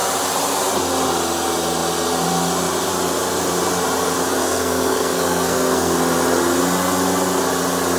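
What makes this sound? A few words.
vacuum cleaner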